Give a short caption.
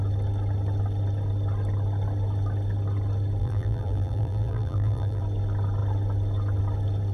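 Aquarium water pump running with a steady low hum, water trickling and bubbling into the tank.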